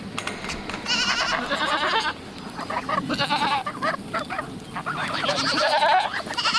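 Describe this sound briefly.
Goats bleating.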